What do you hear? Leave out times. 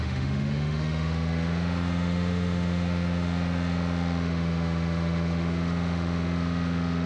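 Airboat engine and large caged propeller running at full power, straining to drive the swamped boat up out of the water into the shallows.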